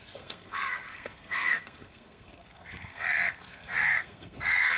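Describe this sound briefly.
House crows cawing.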